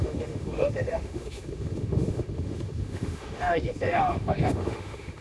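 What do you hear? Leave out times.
Wind buffeting the phone's microphone in uneven gusts, a low rumbling rush that is strongest through the first two-thirds and eases off later.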